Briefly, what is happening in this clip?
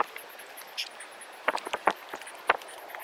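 Footsteps of a hiker climbing a steep mountain trail.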